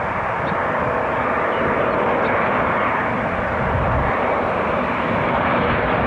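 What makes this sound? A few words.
jet airliner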